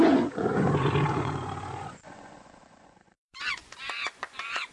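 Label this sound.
animal roar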